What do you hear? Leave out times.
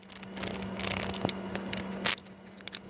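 Tarot cards being shuffled overhand and dealt onto a cloth: quick papery shuffling and flicking with frequent short clicks and slaps of cards. A steady low hum sits underneath.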